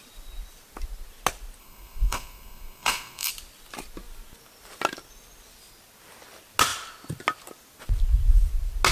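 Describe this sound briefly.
Hatchet chopping wood on a stump chopping block, splitting kindling.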